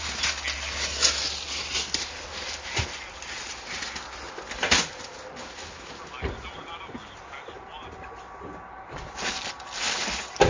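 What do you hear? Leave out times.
Scattered rustles and clicks of things being handled close by.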